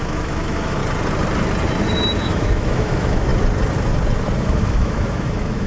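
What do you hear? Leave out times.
Nissan 4x4 driving along a rough dirt track.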